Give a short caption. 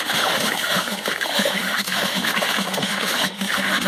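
Water pouring in a steady stream into a plastic drum, splashing into the foamy liquid soap base as it is diluted.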